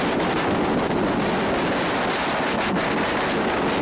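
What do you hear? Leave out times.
Heavy wind buffeting the phone's microphone, steady and very loud, over water rushing along the hulls of a 30-foot Shuttleworth trimaran sailing fast.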